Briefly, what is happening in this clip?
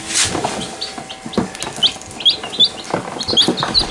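Day-old chicks peeping.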